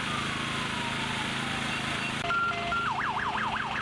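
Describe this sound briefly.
Engines of emergency vehicles running steadily at the scene of a street accident.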